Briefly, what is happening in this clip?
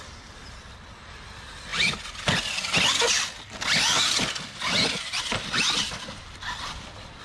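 RC monster truck's electric motor whining in repeated bursts, rising and falling in pitch as it accelerates and slows on the dirt course.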